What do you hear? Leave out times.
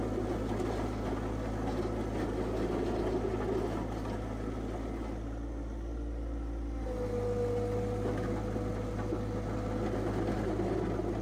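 Tractor engine running steadily under load while a loader-mounted box blade grades a gravel driveway.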